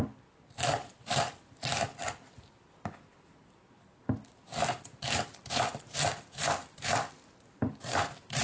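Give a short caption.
Chef's knife chopping red chili peppers on a wooden cutting board.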